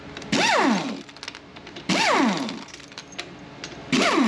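Power ratchet on the 8 mm bolts of a 4F50N transmission's valve body, triggered in three short bursts about a second and a half apart. Each burst spins up with a hiss and winds down in a falling whine as a loosened bolt runs out.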